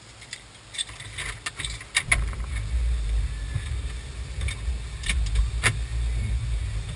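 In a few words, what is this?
car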